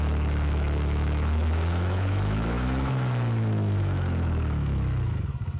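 TVS Ntorq 125 scooter's single-cylinder four-stroke engine running and being revved, its pitch rising to a peak and falling again, then dropping back toward idle near the end. It is a test run after a clutch-side repair, a new bearing fitted on a worn shaft that had been causing a tapping noise.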